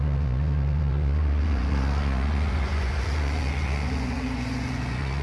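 Caterpillar 3116 turbo diesel of an LMTV truck running steadily at raised idle, turned up to help the central tire inflation system pump up the tires. About one and a half seconds in, a higher hiss joins the engine sound.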